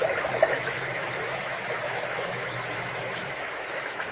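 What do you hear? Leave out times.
Water rushing and splashing around a small homemade boat as it moves away along a river, fading gradually.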